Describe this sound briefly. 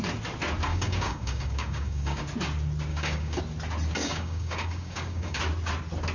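Compressed air hissing loudly from an air chuck into a car tire to seat its bead, in two bursts.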